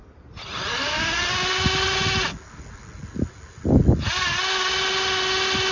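Cordless-drill motor of a drill-powered electric bike conversion whining as it spins the lifted rear wheel, in two runs. Each run rises in pitch as it winds up to speed, holds steady for about two seconds, then cuts off. A short low thump falls between the runs.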